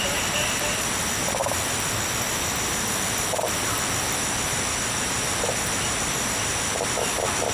種瓜路, 桃米里 Puli Township - Frogs chirping
Various types of frogs chirping
Zoom H2n MS+ XY
Puli Township, Nantou County, Taiwan, 14 July 2016